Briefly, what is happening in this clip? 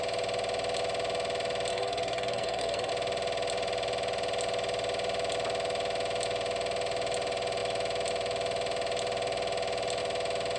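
A steady motor hum with a faint regular ticking, unchanging in level.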